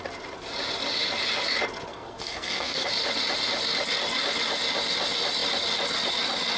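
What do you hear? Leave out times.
Turning tool cutting into a spinning wooden vessel blank on a wood lathe: a steady shaving hiss as the tool peels wood.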